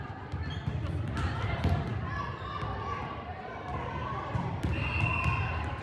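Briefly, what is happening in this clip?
Volleyball rally in a reverberant gymnasium: sharp hand-on-ball contacts and thuds come repeatedly through a mix of voices calling out.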